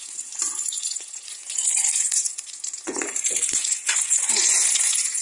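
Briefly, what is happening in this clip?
Green bell peppers sizzling in oil in a steel kadai, a steady high hiss.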